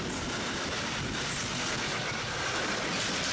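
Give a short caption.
A train passing at close range.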